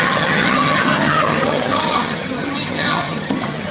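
Indistinct voices of spectators and coaches calling out across a gymnasium, several overlapping at once, with one sharp knock about three and a half seconds in.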